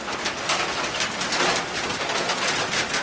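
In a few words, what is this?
pigeon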